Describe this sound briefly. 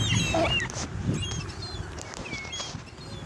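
A flock of gulls calling overhead: many short, high, squealing calls overlapping one another.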